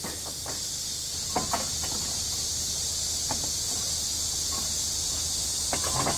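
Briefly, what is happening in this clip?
Steady high-pitched hiss of summer valley ambience.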